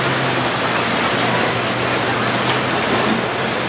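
Steady rushing of waves and churned water at an ocean inlet, with no clear engine note.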